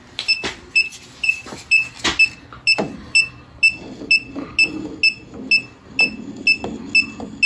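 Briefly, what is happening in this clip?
Klein ET310 circuit breaker finder receiver beeping as it is swept across the breakers, searching for the circuit carrying the transmitter's signal.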